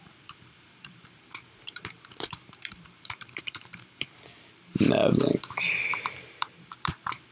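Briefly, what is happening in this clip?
Computer keyboard typing.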